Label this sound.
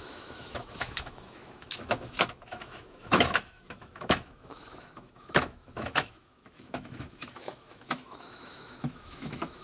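impact driver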